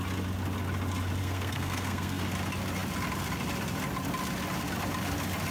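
Engine of a rice combine harvester running steadily, a low even hum that does not change in pitch.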